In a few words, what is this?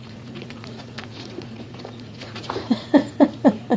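puppy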